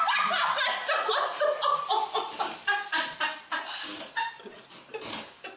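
A person laughing: rapid ha-ha pulses, loud at first and trailing off, cut off abruptly at the end.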